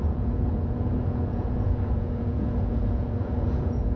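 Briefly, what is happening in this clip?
Hakodate city tram running along the street, heard from inside the car: a steady low rumble of wheels on rail with a steady hum.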